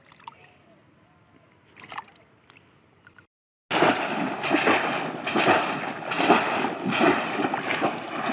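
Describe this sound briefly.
Water splashing and sloshing as a bamboo fish trap is worked through shallow muddy water.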